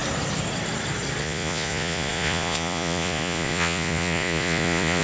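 Steady low mechanical hum over a background of noise, with a few faint clicks.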